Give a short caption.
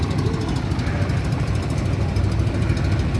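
Outrigger pump boat's engine running steadily at low revs, with an even, rapid chugging pulse.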